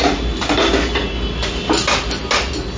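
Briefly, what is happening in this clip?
Scattered light clinks and taps of steel kitchenware, a steel plate and bowl handled on the counter while a flour-dusted dough ball is pressed out by hand, over a steady low hum.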